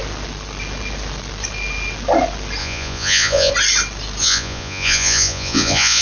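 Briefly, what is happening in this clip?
Fabric and its lining being handled and flipped over on a cloth-covered table.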